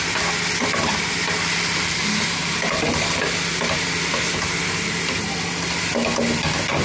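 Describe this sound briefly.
Chopped vegetables sizzling in hot oil as they are stir-fried in a pan, a steady hiss broken by the sharp clacks of a spatula against the pan.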